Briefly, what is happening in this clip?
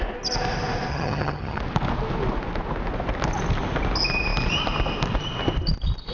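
Basketball being played on a hardwood gym floor: the ball bouncing, short high-pitched sneaker squeaks, and players' voices.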